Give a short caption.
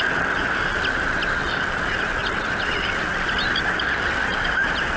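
Birds chirping: scattered short, high chirps over a steady background hiss.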